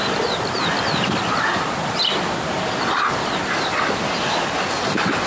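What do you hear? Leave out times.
Two Bernese mountain dogs playing, heard faintly.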